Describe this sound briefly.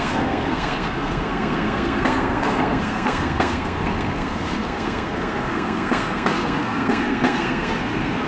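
Container freight train wagons rolling past: a steady rumble of wheels on rail, with sharp clickety-clack as wheel sets cross rail joints.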